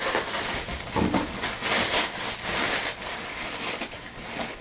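Tissue paper crinkling and rustling as hands dig through a gift box's packing and pull it open, irregular and fairly loud for about four seconds, dying away near the end.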